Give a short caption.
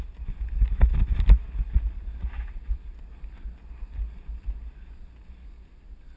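Mountain bike riding fast down a rough dirt trail, picked up by a GoPro action camera.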